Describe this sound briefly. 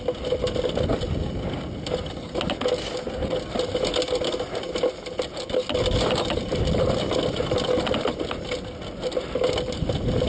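Mountain bike descending a rough dirt trail: a continuous rattling clatter from the bike's chain, frame and parts, with frequent knocks as it goes over bumps.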